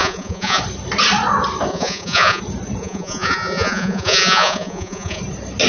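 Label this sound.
spatula and wok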